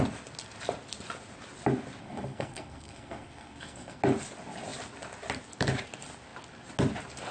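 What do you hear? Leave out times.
Hands kneading sticky glue-and-contact-solution slime in a bowl.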